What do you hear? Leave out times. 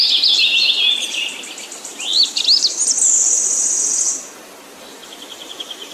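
Birdsong.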